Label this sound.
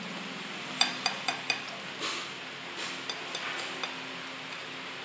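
plate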